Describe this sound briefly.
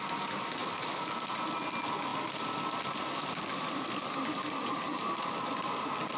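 Model freight wagons rolling along the track, their metal wheels clicking irregularly over rail joints. Under them runs a steady hum of the Dapol Class 68's DCC diesel sound, played from the locomotive's pair of megabass speakers.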